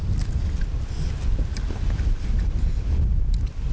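Wind buffeting the microphone outdoors: a loud, steady low rumble, with a few faint clicks and smacks from eating.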